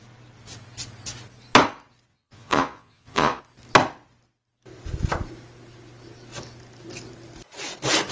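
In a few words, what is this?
hand saw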